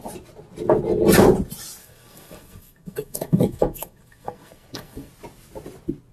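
A cardboard box being opened by hand: a loud scrape about one and a half seconds in as the top flaps are pulled open, then scattered short rustles and taps of cardboard and foam packing wrap being handled.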